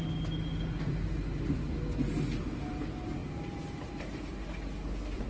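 Steady low rumble inside an economy-class passenger train carriage, with a few light clicks and knocks.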